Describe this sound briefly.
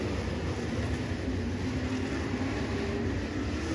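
Several dirt-track Super Truck race engines running as the trucks lap the oval, their pitch rising and falling as they throttle through the turns.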